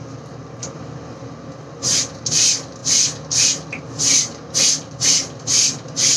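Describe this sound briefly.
Plastic trigger spray bottle misting hair.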